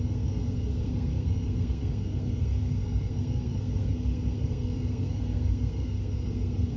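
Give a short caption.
An ATR 72-600's Pratt & Whitney PW127 turboprops and propellers drone steadily, heard from the cabin on short final.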